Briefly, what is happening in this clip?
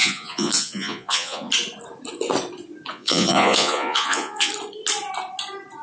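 Eating sounds: wet chewing and smacking of the mouth on boiled pork and rice eaten by hand, heard as a run of irregular short clicks and smacks.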